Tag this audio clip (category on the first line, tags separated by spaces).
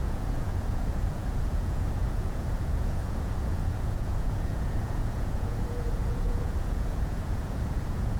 Soundscapes > Nature
alice-holt-forest field-recording nature raspberry-pi soundscape weather-data